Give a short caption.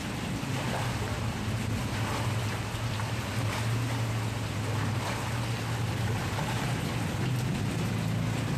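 Heavy rain falling steadily on a flooded concrete courtyard.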